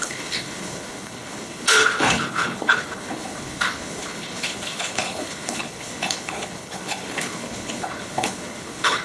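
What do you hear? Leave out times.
Metal parts clinking and knocking as the cylinder head of a Yamaha TDR250's two-stroke twin is fitted over the studs onto the cylinder.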